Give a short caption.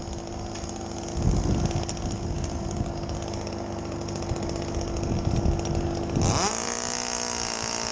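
Petrol chainsaw idling and being revved repeatedly, its pitch rising and falling with each blip of the throttle.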